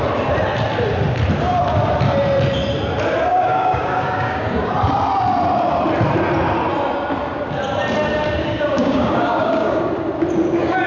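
A group game on an indoor sports-hall court: running footsteps and ball bounces on the floor, mixed with shouting voices, all echoing in the large hall.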